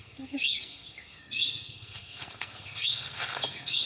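A bird calling in the undergrowth: a short high call given four times, roughly a second apart, each sliding down in pitch.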